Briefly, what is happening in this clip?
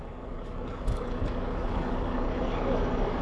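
Heavy diesel semi truck idling steadily.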